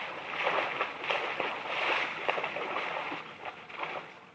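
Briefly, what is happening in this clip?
Water splashing and burbling in a shallow, running river as a dog wades through it, swelling and fading in uneven stretches.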